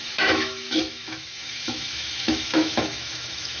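A spoon scraping and stirring in an aluminium pot of chopped tomatoes frying with spiced onions in oil, over a low steady sizzle. There are several short scrapes at uneven intervals.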